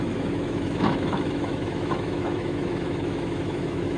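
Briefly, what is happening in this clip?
Backhoe loader's diesel engine running steadily with a constant hum while its bucket digs into soil.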